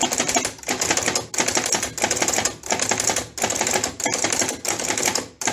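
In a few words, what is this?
typewriter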